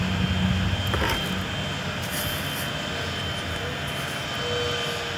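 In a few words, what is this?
engine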